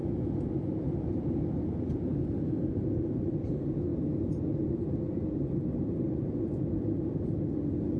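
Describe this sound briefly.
Steady cabin drone of a Boeing 737-800 in flight, heard from a window seat: an even, deep mix of jet engine and airflow noise with no change throughout.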